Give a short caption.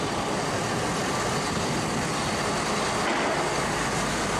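A C1 Class (Alstom Citadis) electric tram pulls away from the stop.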